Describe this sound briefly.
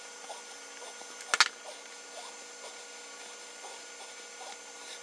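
Hands handling a heavy electrical cable, wire ends and a plug on a wooden table: scattered small clicks and taps.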